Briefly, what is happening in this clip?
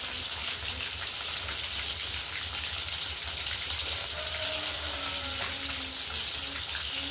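Food frying in hot oil in a pan on a gas stove: a steady sizzle, with a low hum underneath.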